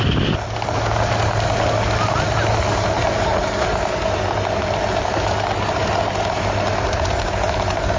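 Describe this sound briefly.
Motorboat engine running at speed with a steady hum, mixed with wind buffeting the microphone and the rush of the churning wake.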